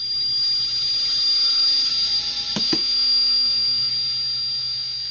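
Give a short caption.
Compressed air from a small air tank rushing through the valve into a motorcycle tire to seat the bead.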